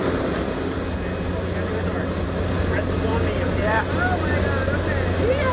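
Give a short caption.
Jump plane's engine and propeller drone heard inside the cabin, steady, with faint voices.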